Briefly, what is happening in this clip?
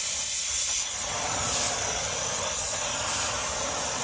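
Oxy-fuel cutting torch burning with a steady hissing rush.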